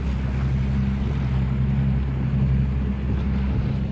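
Suzuki 300 outboard motor (a V6 four-stroke) running steadily as a low hum, under the rushing and splashing of the boat's wake. The hum drops away about three and a half seconds in.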